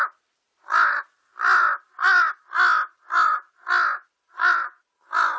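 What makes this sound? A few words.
crow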